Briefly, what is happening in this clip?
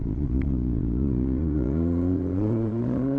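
Honda CB1000R's inline-four engine running steadily at low revs.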